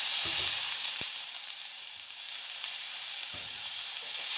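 Methi muthiya frying in hot oil in a pan, sizzling loudly from water just sprinkled over them. The sizzle eases a little mid-way and picks up again near the end, with a few low knocks.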